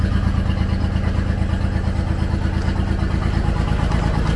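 Genie GS-3268RT scissor lift's Kubota DF752 gas engine idling steadily, warming up after a cold start in freezing weather, with a fast, even pulse.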